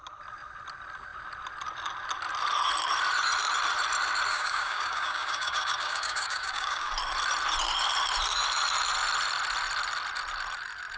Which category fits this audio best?
Sound effects > Other